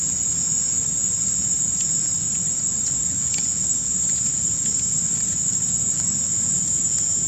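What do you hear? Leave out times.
Steady, high-pitched insect chorus, one unbroken shrill tone.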